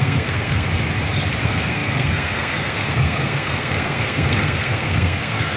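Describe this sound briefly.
Steady rain falling, an even hiss, with a low uneven rumble underneath.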